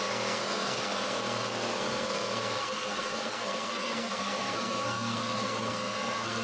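Random orbital sander running steadily against a rough wooden board, cleaning off excess glue and smoothing the joint: an even whirring hiss with a steady hum, dropping a little in level about two and a half seconds in.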